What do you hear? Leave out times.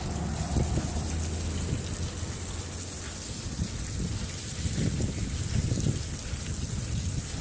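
Steady spray of a water jet hitting lumps of native copper on a wire-mesh screen, washing off the residue of processing to reveal the copper.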